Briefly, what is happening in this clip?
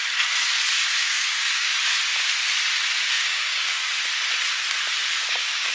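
Steady rain falling, an even hiss with no engine or voice in it.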